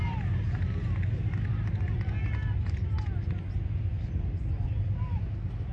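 Shouts and calls from soccer players and sideline spectators, heard faint over a steady low rumble, mostly in the first half.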